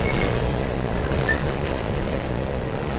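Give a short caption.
Freight train of covered grain hopper cars rolling past close by: a steady, loud rumble of steel wheels on rail, with a few sharper knocks along the way.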